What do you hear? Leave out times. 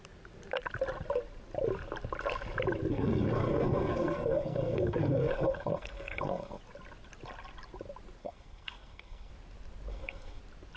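Underwater sound picked up by a submerged action camera.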